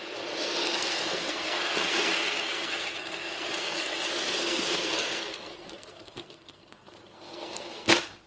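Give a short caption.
Hundreds of small steel balls rattling and clattering against each other and their tray as it is shaken, in spells.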